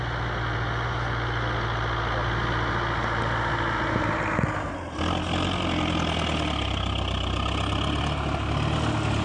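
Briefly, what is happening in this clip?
Farm tractor's diesel engine running steadily while pulling a spring-tine cultivator through the soil, growing louder as the tractor approaches.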